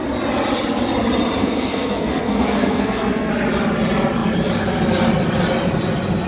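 Airbus A400M four-engine turboprop military transport flying low overhead: a steady, loud drone of its engines and propellers, the pitch easing slightly downward as it passes.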